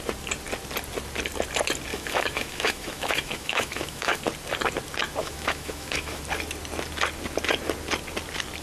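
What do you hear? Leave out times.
Close-miked chewing of a pork-belly-wrapped rice ball (nikumaki onigiri): a dense run of short mouth clicks and smacks as the mouthful is worked.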